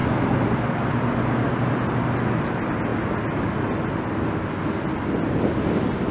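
Twin outboard motors of a speedboat running at speed as it heads away: a steady low drone that fades out about two and a half seconds in, over the rush of its wake and wind noise on the microphone.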